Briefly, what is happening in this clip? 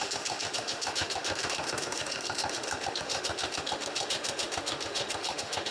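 Domestic sewing machine stitching steadily at speed during free-motion quilting, its needle and spring-loaded hopping foot making a rapid, even ticking run.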